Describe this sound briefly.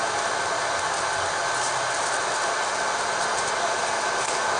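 Steady hiss of kembang goyang rosette cookies deep-frying in a pan of hot oil over a gas burner.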